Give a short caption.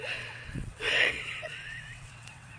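A Labrador puppy and a turkey hen scuffling: a short animal call.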